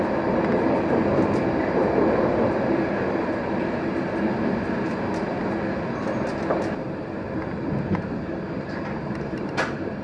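Van Gölü Express passenger carriage heard from inside while under way: a steady rumble and rattle of the wheels on the track, with scattered light clicks and one sharper click near the end.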